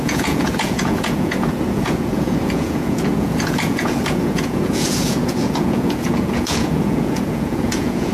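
Homemade soda-can gamma Stirling engine, its CD flywheel started by hand, running with light irregular clicking and ticking from its wire crank and linkages over a steady low hum.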